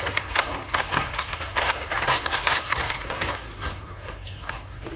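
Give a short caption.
Chunks of hard ice crunched and cracked between the teeth in quick repeated bites, with ice pieces clattering against each other in a plastic tub as they are picked out. A steady low hum runs underneath.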